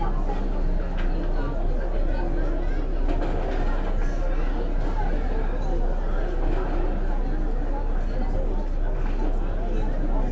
sea room, Novigrad, Croatia - beating heart, murmur of people outside
16 July 2014, 21:17